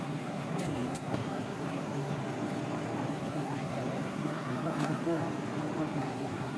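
Steady water-like rushing noise with a low hum under it, and a few faint clicks from knife work on raw fish at the cutting board.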